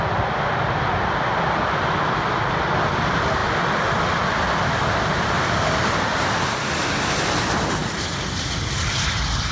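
English Electric Lightning jet fighter on a high-speed run down the runway, its twin Rolls-Royce Avon turbojets at full afterburner, making a loud, steady roar. It passes close about five and a half seconds in, then draws away, with the sound beginning to fade near the end.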